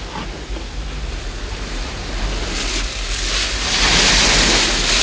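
Sea water washing against a boat, a steady wash with one louder surge of surf building about three seconds in and easing off near the end.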